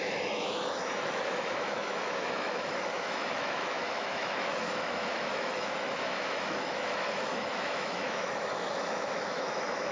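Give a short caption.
Handheld gas blowtorch burning steadily with a rushing hiss as its flame heats a bare metal body panel, driving off moisture before the panel is tinned for lead loading.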